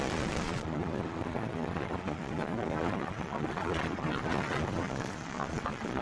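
Storm wind buffeting the microphone, with heavy driving rain: a loud, steady rushing noise with short crackling spatters in the middle.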